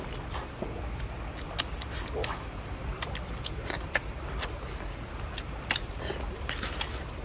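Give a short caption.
People eating with their hands: wet chewing and lip-smacking, heard as many sharp clicks at irregular intervals.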